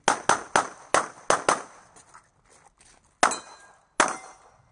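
CZ Shadow 2 pistol firing: six fast shots within about a second and a half, then a pause and three more spaced-out shots.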